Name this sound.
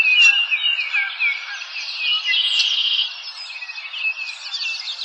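birds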